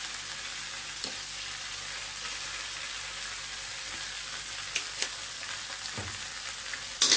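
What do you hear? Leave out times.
Chopped vegetables sizzling in a wok.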